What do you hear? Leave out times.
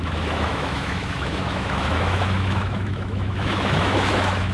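Small lake waves lapping on a pebbly sand shoreline.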